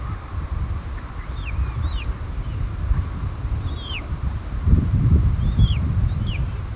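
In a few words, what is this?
bird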